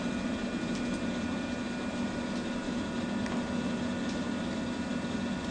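Steady hum from a Shinano Railway 115 series electric train's equipment, with several tones that hold one pitch.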